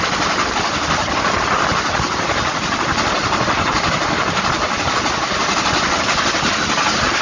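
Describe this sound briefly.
BR Standard Class 9F 2-10-0 steam locomotive 92134 working hard up a steep 1 in 49 gradient, heard from the carriage behind its tender through a phone microphone: a dense, steady sound that does not let up.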